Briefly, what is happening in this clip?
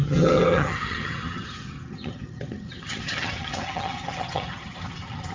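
Boiling water poured from a kettle into a plastic measuring jug.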